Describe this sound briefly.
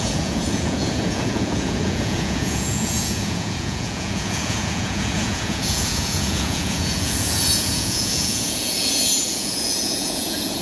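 Freight train of boxcars, covered hoppers and tank cars rolling past, wheels clattering over the rails with on-and-off high-pitched wheel squeal.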